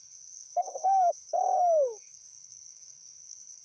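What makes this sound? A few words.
spotted dove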